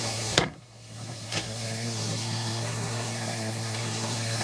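Boat's outboard motor idling with a steady low hum under a wash of wind and water noise, broken by a few sharp clicks, the first about half a second in.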